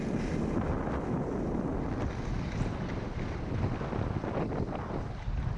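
Wind buffeting a moving skier's camera microphone, a steady low rushing, with skis scraping over packed groomed snow. It comes in suddenly as the skier sets off downhill.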